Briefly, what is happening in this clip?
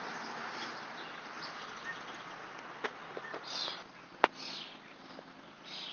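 Birds chirping now and then, with a few sharp clicks.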